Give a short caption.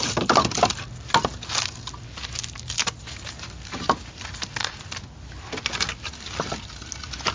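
Split oak and pecan logs catching fire in an offset smoker's open firebox, crackling and popping at irregular intervals, with a few sharper, louder snaps.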